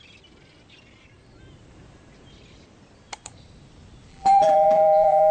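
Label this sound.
chime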